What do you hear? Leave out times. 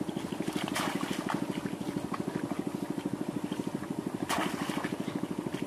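Hands digging and squelching in wet mud and shallow water, with scattered sharp wet slaps and splashes.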